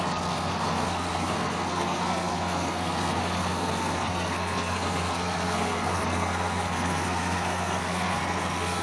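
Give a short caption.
Pushback tug's engine running steadily under load as it pushes a Boeing 787-8 airliner back: a constant low engine drone with a broad rushing noise over it.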